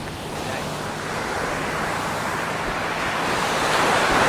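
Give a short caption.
Small sea waves breaking and washing up a sandy beach.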